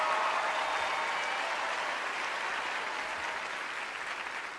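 Audience applauding, the clapping slowly dying down.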